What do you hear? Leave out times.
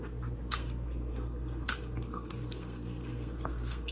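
A person chewing and biting fried chicken close to the microphone, with small wet mouth clicks and two sharper crunchy clicks early in the chewing, over a steady low hum.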